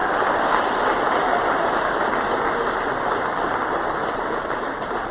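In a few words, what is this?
applause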